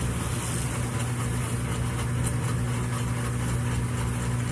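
A steady low hum that holds unchanged throughout, with no sudden sounds standing out.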